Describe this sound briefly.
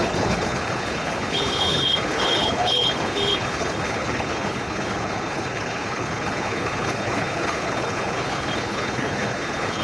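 Heavy city traffic heard from inside an Ashok Leyland Stag minibus.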